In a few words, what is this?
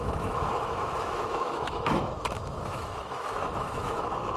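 skateboard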